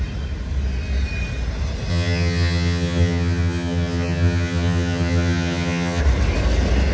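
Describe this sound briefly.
Double-stack intermodal freight train of loaded container well cars rolling steadily past: a continuous heavy rumble of wheels on rail.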